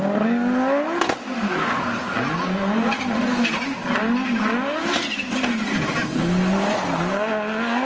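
Audi S1 rally car's turbocharged five-cylinder engine being driven hard through a stage, revving up and dropping back repeatedly as it shifts and lifts for the bends. There are a couple of sharp bangs, one about a second in and one near the end.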